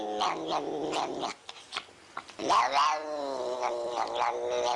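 Tortoiseshell cat yowling in long, drawn-out cries while being brushed. The first cry falls in pitch and fades about one and a half seconds in; after a short pause a louder cry rises, dips and carries on.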